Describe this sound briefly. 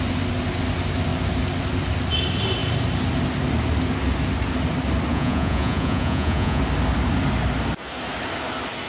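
Flour-dredged pieces shallow-frying in hot fat in a pan, sizzling steadily over a low rumble.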